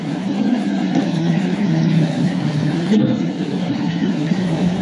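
Steady low rumble of an idling vehicle engine, with three short clicks.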